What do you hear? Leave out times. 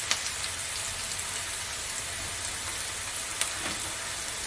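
Sliced onions and ground spices sizzling steadily in hot oil in a nonstick frying pan, with a few faint ticks.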